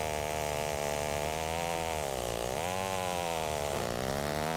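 Echo two-stroke chainsaw bucking a felled log, running at full throttle in the cut. Its engine note sags as the chain bites into the wood, about halfway through and again near the end, then climbs back.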